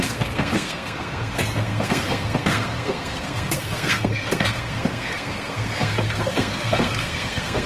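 Railroad cars (wooden-style cabooses and a heavyweight passenger coach) rolling past on steel wheels, clacking and clanking irregularly over the track, with a low hum that swells and fades underneath.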